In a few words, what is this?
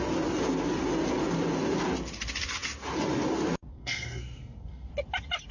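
water hose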